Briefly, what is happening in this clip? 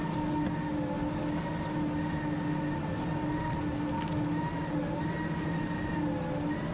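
Weiler S340 skidder's diesel engine and drivetrain running steadily while it drags a grapple load of logs: a constant low drone with a high whine above it that wavers slightly in pitch.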